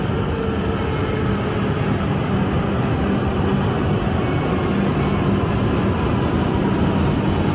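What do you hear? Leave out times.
E7-series Shinkansen pulling in along the platform and slowing to a stop: steady wheel and running noise with a faint motor whine that falls in pitch as the train brakes.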